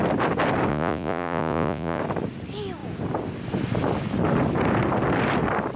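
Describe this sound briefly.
Heavy hurricane rain and gusting wind, with the wind buffeting the phone's microphone so that the noise swells and drops with each gust.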